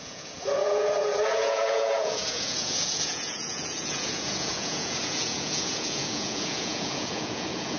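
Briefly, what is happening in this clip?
Steam locomotive R766 passing close by with a train of carriages.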